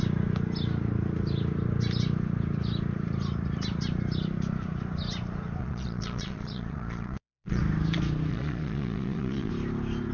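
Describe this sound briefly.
Steady drone of a small engine that slowly fades, with birds chirping over it throughout.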